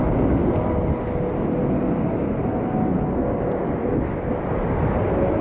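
Whitewater rapids rushing loudly and steadily around a kayak as it runs the rapid.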